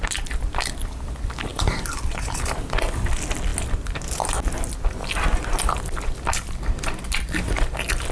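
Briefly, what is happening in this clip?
Close-miked chewing and mouth smacking of a mouthful of rice and curry, with wet squishing from a hand mixing rice and curry.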